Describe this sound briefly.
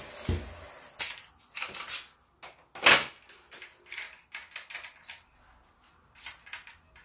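A floor pump inflating a bicycle inner tube.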